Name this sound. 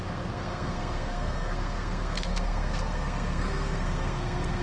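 vehicle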